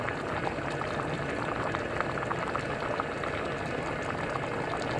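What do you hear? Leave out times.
A pot of champorado (chocolate rice porridge) boiling: steady bubbling with many small pops.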